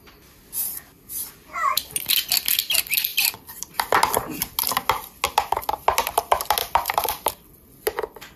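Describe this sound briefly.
Food preparation: clicks and knocks as ingredients are handled and dropped into a plastic mini chopper bowl.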